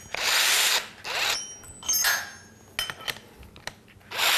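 Keyless chuck of a Metabo SB 18 LTX-3 BL Q I cordless drill twisted by hand to clamp an auger bit. It ratchets and rubs in several short bursts, with a few clicks in between, and the longest, loudest burst comes near the end.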